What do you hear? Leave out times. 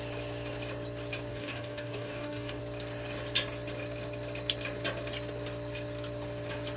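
Panasonic WC09H3E3 air-to-water heat pump outdoor unit in its de-icing (defrost) cycle.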